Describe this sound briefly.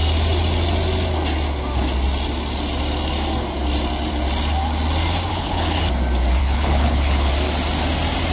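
Crawler bulldozer's diesel engine running hard under load as the machine pushes brush and branches with its blade.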